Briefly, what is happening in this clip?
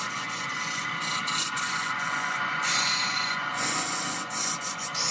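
Wood lathe spinning a large wooden blank while a hand-held turning tool cuts it, a steady scraping hiss of shavings over a steady hum.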